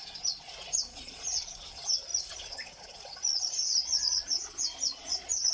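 Small birds chirping: short, high, downward-slurred chirps, about two a second at first, then a quick run of them from a little past halfway.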